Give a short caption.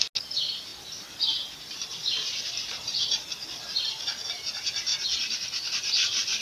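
Crayon scribbling on corrugated cardboard.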